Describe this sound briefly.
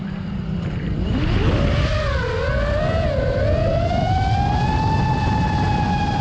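Impulse Reverb FPV quadcopter's four HypeTrain 2207 2450 kV brushless motors and Gemfan 5144 props whining in flight, the pitch rising and falling with the throttle.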